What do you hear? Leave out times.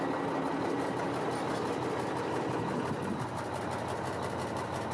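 1995 Mack CH613 tractor's diesel engine idling steadily.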